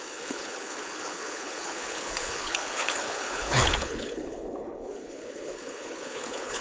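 River water rushing over stones, a steady hiss, with a thump from the camera being handled about three and a half seconds in.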